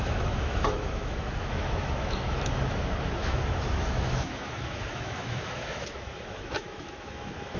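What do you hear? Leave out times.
Steady low hum of an idling diesel semi truck at a fuel island, with clicks and knocks of the fuel nozzle being handled. The sound changes abruptly several times.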